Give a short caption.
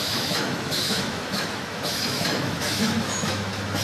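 Automatic woven sack fabric cutting machine running, a fast, regular mechanical clatter as it feeds and cuts the fabric.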